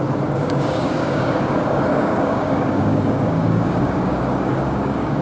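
Steady low outdoor rumble, with a faint click about half a second in.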